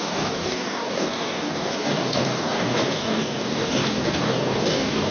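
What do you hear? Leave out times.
Large manual lathe running, turning a big spoked iron gear blank, with a steady mechanical noise and faint regular ticks as it machines the gear.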